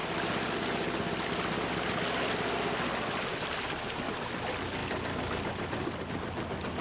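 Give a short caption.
Motor launch's engine running steadily as the boat cruises along the river, with water and wind noise.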